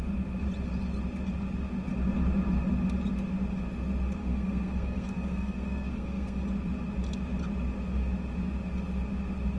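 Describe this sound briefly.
Cabin noise of an Airbus A319 taxiing with its CFM56 turbofans at idle, heard inside the cabin: a steady low rumble under a steady engine hum with several held tones, and a few faint ticks.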